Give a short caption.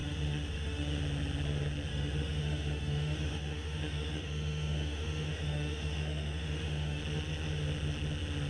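A DJI S800 Evo hexacopter's electric motors and propellers running steadily in flight, picked up by the camera mounted on the craft: a loud, even buzz made of several steady tones over a hiss.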